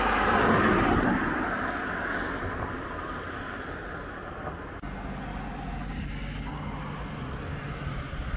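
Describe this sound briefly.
Road traffic: a motor vehicle passes close by.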